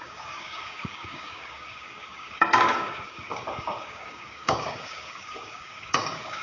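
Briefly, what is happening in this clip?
Elephant foot yam cubes frying in masala in a steel kadhai: a steady sizzle.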